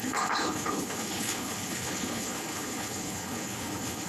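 Two quick clatters of kitchen utensils and dishes about half a second in, then a steady low background noise.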